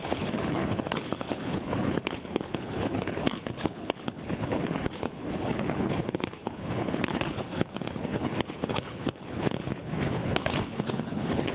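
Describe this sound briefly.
Fireworks display.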